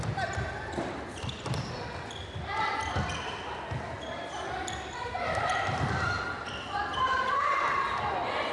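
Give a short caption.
Indoor netball court sounds: trainers squeaking and feet and the ball thudding on the wooden floor, with players' calls and crowd voices echoing in the hall.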